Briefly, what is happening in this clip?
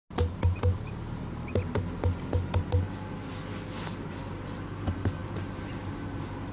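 Bare hands patting and pressing loose dry soil: a series of sharp slaps in quick clusters.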